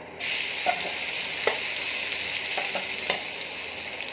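Chopped garlic hitting hot oil in a pan and sizzling loudly from about half a second in, the sizzle slowly easing off, with a few clicks of a slotted spatula against the pan as it is stirred.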